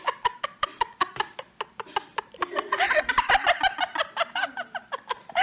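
Two young women laughing hard together in fits of rapid, breathy, pulsing laughter that gets louder about halfway through.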